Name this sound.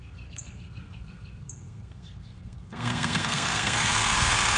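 reciprocating saw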